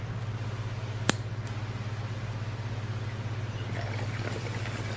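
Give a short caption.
A person taking a drink.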